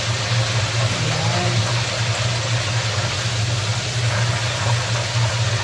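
Hot oil sizzling in a frying pan as breaded chicken cordon bleu fries and pieces are lifted out with tongs, over a steady low hum.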